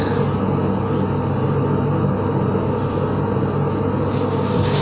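Steady low mechanical hum with an even hiss, unchanging throughout, and a brief rustle near the end.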